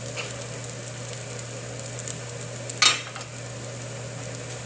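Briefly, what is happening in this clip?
Kimchi fried rice sizzling steadily in a nonstick frying pan over a gas flame, over a steady low hum.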